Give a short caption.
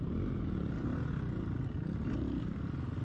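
Off-road racing dirt bike engine ridden hard, its revs rising and falling over and over.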